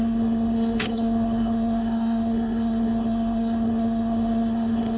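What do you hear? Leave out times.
Hot-air rework station blowing with a steady hiss over a reballed BGA chip.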